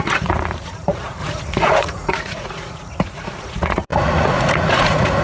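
Spatula scraping and knocking against a large metal pan in quick, irregular strokes while stirring a dry spice mix.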